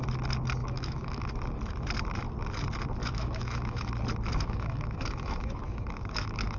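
Inside the cabin of a car driving over a rough road: the engine runs with a steady low hum under constant tyre and road noise, with frequent short rattles and clicks as the car jolts over the uneven surface.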